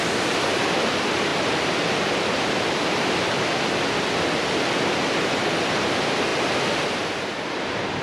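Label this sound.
river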